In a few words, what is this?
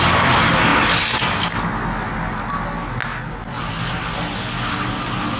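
outdoor ambience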